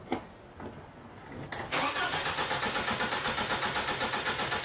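Four-cylinder car engine cranked over by its starter motor, beginning about two seconds in after a couple of short clicks, with an even, steady rhythm of about seven compression pulses a second: the normal cranking sound of an engine with good compression.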